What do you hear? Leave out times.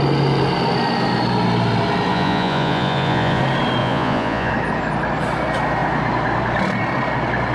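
A truck-like engine running steadily, its pitch stepping and gliding up and down.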